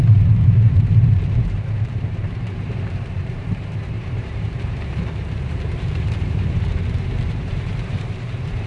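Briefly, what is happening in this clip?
Car cabin noise while driving on a rain-soaked road.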